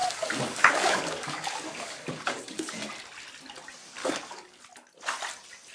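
Shower turned on and spraying water into a bathtub: a rushing hiss of water that slowly fades over several seconds, broken by a few short sharp sounds. A child's drawn-out cry of 'non!' trails off at the very start.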